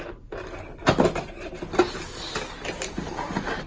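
A cardboard toy box being opened and its contents slid out by hand: rustling with several sharp knocks and taps.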